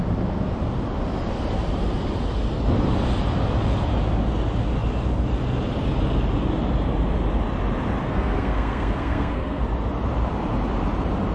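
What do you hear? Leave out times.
City street traffic: a steady rumble of cars and other vehicles running and passing by.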